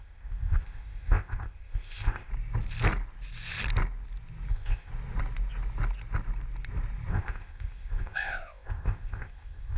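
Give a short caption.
Small outboard-powered boat running fast across wind-blown chop: a steady low motor and hull drone, with the hull slamming on the waves in irregular hard knocks and splashes.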